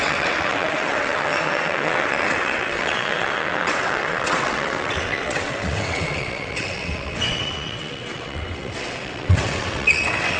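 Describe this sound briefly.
Badminton rally in a reverberant sports hall: sharp cracks of rackets hitting the shuttlecock, short high squeaks of court shoes and thuds of footwork, over a background of murmuring voices.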